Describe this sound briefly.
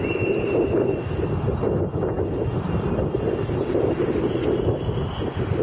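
Street traffic with a double-decker tour bus engine driving past close by, a steady rumble.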